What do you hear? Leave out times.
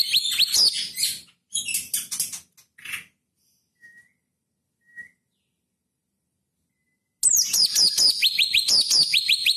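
Cucak cungkok (leafbird) singing in loud bursts of rapid, repeated high downward-sweeping notes.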